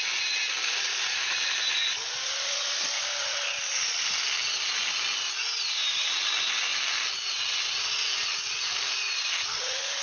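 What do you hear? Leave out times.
An electric power tool runs steadily against the motorcycle's steel frame.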